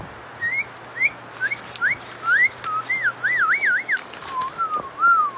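A person whistling idly: a run of short upward swoops, then a wavering up-and-down warble that drops a little lower about two-thirds of the way through. A few clicks and rustles of handling come in between.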